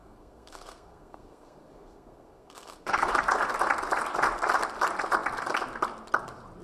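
Two short clicks, then audience applause breaks out about three seconds in and dies away about three seconds later.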